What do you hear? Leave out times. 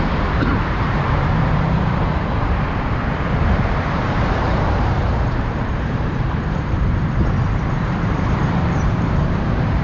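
Steady road traffic on a busy city boulevard: cars and buses going by in a continuous wash of tyre noise and engine hum.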